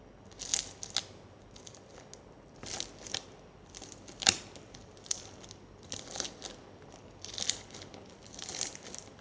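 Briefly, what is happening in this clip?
Clear slime packed with pink pearl beads being squished and pressed between fingers.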